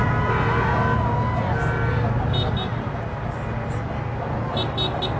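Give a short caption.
Car horns honking over passing traffic: several horns sounding, some held and some tooted in quick repeated bursts.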